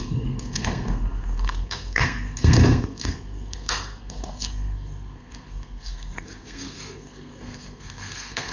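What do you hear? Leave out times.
Plastic drinking straws and a cardboard band being handled.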